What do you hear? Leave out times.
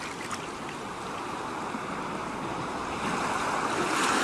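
Ocean surf: waves breaking and washing up the shore.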